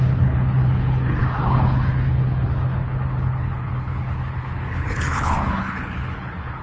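Steady low engine hum over a constant low rumble, fading out about six seconds in, with brief rustling about one and five seconds in.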